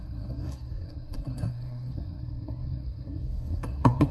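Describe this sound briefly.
Small coil springs and pins being set one at a time into the steel rear clutch drum of a 1955 Oldsmobile Hydra-Matic transmission: scattered light metal clicks and clinks.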